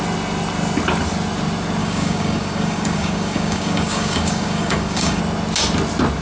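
Steady low electrical hum with a click about half a second in and a few sharp clicks near the end, then fading out.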